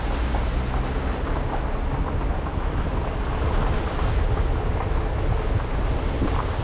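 Car driving slowly on an unpaved dirt road: a steady low engine and road rumble with small crunches from the tyres, and wind buffeting the microphone.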